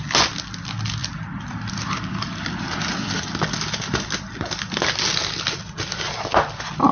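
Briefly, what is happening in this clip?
Clear plastic packaging of a diamond painting kit crinkling and rustling as it is cut open and the kit is pulled out and handled, with a few sharp clicks along the way.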